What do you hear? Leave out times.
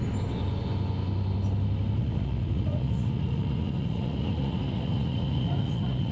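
Interior sound of a Mercedes-Benz Citaro C2 K city bus under way: its OM936 straight-six diesel drones steadily through a ZF Ecolife automatic gearbox, with a faint high whine.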